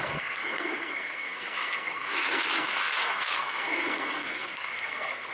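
Three short crunching rustles of dry leaves and twigs in quick succession about halfway through, otherwise near silence.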